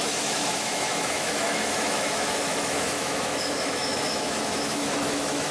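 Train running on its rails, a steady rumble with a low hum. About three and a half seconds in comes a brief high-pitched wheel squeal.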